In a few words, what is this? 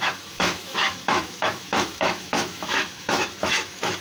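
spatula stirring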